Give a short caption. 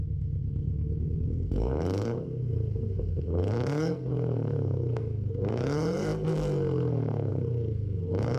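2015 Toyota 86's 2.0-litre flat-four engine free-revved through its exhaust while stationary: the revs are blipped up and let fall again and again, about a dozen times, reaching around 6,500 rpm.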